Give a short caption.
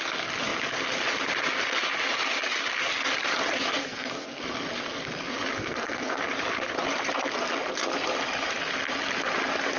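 Mountain bike rolling along a dirt and gravel trail.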